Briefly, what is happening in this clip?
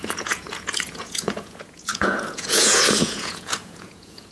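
Close-miked chewing of pan-fried rice rolls (cheung fun): soft, wet mouth sounds and small clicks.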